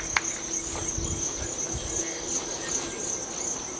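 Insects trilling steadily at a high pitch, with two sharp clicks in the first half second and a low rumble of wind or handling underneath.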